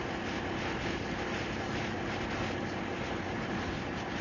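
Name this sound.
siren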